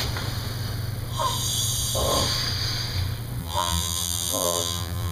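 A man breathing slowly in a pause between words, a few soft breaths, over a steady low hum.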